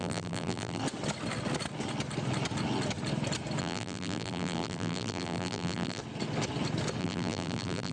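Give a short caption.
Small antique stationary gas engine running steadily, driving a water pump, with a fast, even clatter.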